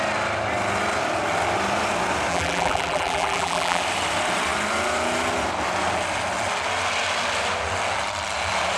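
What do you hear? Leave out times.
Engines of several demolition derby trucks and SUVs running and revving at once, their pitches rising and falling unevenly as they manoeuvre and ram each other.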